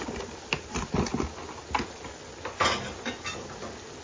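Seasoned chopped chicken breast sizzling in a pot as sliced raw mushrooms are tipped in and stirred, with irregular knocks and clatters against the pot, the loudest about three seconds in.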